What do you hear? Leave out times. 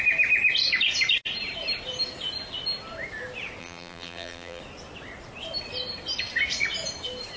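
Songbirds singing: repeated chirps, warbled phrases and fast trills.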